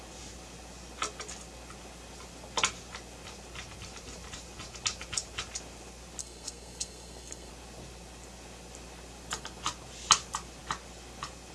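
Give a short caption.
Small screwdriver and screws making scattered light clicks and taps as a graphics card's backplate screws are set and turned.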